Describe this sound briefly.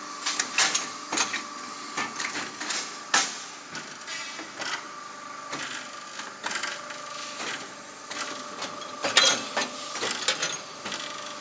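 Automatic chain-making machines running: a steady machine hum with several held tones, broken by irregular metallic clanks and clatters as links are gripped and formed.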